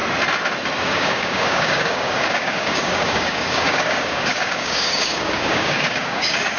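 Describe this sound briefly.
Freight train of loaded autorack cars rolling steadily past, with a loud continuous rumble and wheels clacking over rail joints. Brief high-pitched wheel squeals come and go throughout.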